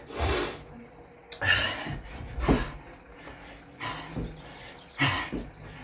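A man breathing hard and fast with short, forceful puffs about once or twice a second, now and then a low grunt, from the exertion of unbroken Navy Seal burpees.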